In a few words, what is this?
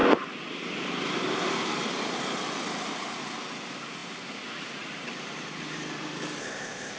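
ambient noise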